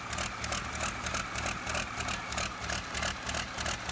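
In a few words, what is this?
diesel engine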